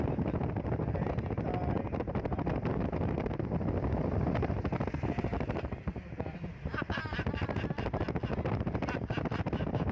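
Wind buffeting the microphone of a phone held at a moving car's side window, over the rumble of the car on the expressway. It sounds loud and crackly, easing off for about a second around six seconds in.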